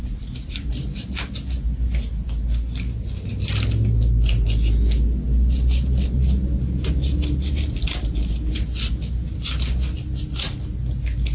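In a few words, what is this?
scissors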